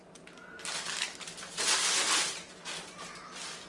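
Plastic food packaging crinkling and rustling as it is handled and set down, with a louder burst of rustling about two seconds in.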